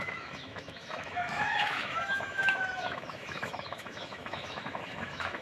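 Chickens calling, with a rooster crowing about one and a half to two and a half seconds in.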